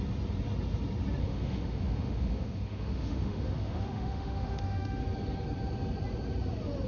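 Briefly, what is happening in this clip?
Steady, loud low rumble of engines and airflow inside the cabin of an Airbus A350-900 on approach with its landing gear down.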